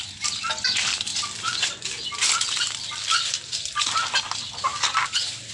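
Free-range chickens clucking in short, soft calls over irregular rustling and crackling of footsteps on dry leaf litter.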